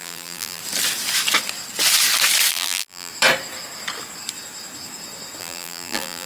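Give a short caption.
Packaging being handled: a cardboard box's flaps opened and plastic wrapping crinkled and torn, with irregular rustling and clicks.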